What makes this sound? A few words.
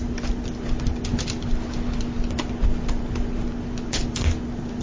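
cat toy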